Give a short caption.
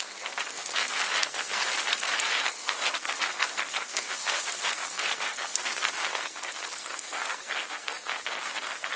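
Bicycle tyres rolling over a loose gravel road.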